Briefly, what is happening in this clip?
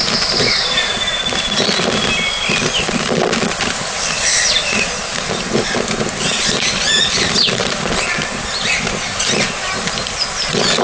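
Small birds chirping and trilling now and then, over soft scattered clicks and rustles of a rabbit picking at seed in a metal trough.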